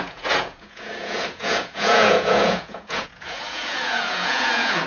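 Cordless drill driving screws into plywood in several short bursts with brief pauses between them. In the first bursts the drill turns the screw through a right-angle adapter.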